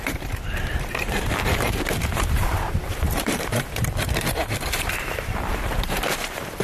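Irregular crunches, snaps and scrapes from someone working in snowy woods, with a low rumble of wind on the microphone.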